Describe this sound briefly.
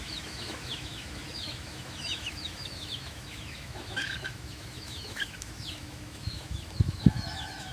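Free-range chickens clucking, over near-constant high, rapid chirping.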